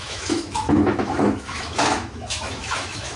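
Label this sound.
pouring water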